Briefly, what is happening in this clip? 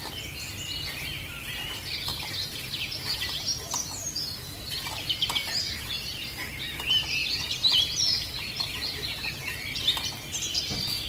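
Birds chirping and singing, with many short overlapping calls.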